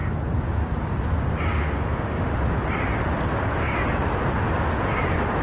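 A bird giving five short, harsh calls, one every second or so, over a steady low background rumble.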